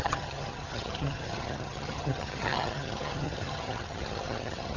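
Wind rumbling and hissing on the microphone while a road bike climbs a steep ramp, with several low thumps about a second apart.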